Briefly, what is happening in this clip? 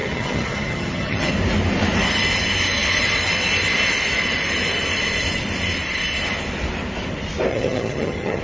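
Container wagons of a freight train rolling past, the steel wheels squealing on the curving track.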